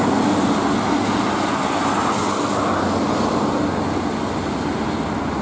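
Traffic on a wet road: a coach's engine drones steadily as it pulls away, over a steady hiss of tyres on wet tarmac. The engine drone fades after about three seconds.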